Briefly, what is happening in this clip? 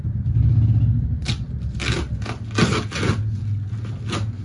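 Plastic stretch wrap and plastic strapping being pulled and torn off a cardboard carton, with many irregular crinkles, rips and snaps over a steady low rumble.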